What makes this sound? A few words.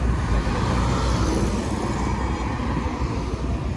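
car engine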